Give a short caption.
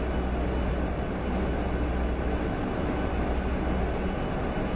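Flour mill machinery running steadily: an even mechanical noise over a strong low hum.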